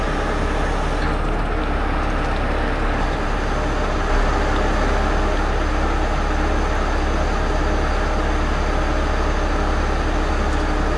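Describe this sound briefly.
Heavy rotator tow truck's diesel engine running steadily to power its boom and winches, a constant drone with a deep rumble.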